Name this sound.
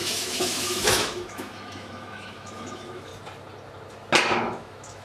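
water tap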